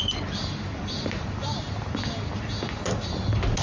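A door handle and latch clicking as a door is opened, followed by a few soft taps and a louder knock near the end.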